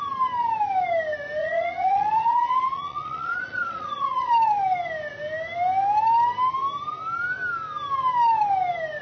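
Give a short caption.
Vehicle siren wailing.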